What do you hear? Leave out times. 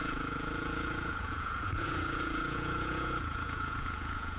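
Dirt bike engine running as the bike is ridden along a rough dirt trail, its note rising and falling with the throttle, heard from the rider's helmet. Occasional sharp knocks and clatters from the bike hitting bumps.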